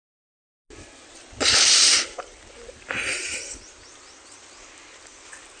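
Two short bursts of breath-like noise close to the microphone. A loud one comes about one and a half seconds in, then a quieter one about a second and a half later. The sound briefly cuts out to silence just before.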